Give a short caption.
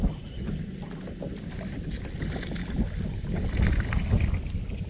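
Wind buffeting the microphone as a low, uneven rumble.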